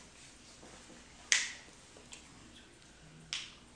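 Two sharp clicks, the first about one and a half seconds in and the second about two seconds later, over quiet room tone.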